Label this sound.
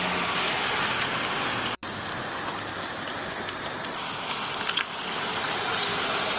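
rain and traffic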